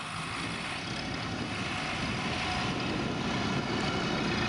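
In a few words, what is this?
tractor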